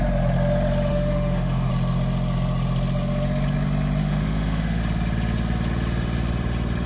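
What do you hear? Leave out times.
John Deere utility vehicle's engine running steadily as it drives.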